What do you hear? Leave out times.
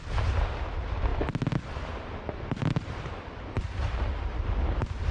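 Aerial firework shells bursting in a display: a dozen or so sharp bangs at irregular intervals, some coming in quick clusters of three or four, over a steady low rumble.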